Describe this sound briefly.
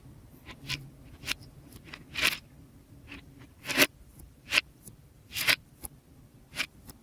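Plastic Lego Technic parts from the 1984 set 8040 clicking and scraping as they are handled and fitted, in irregular single clicks.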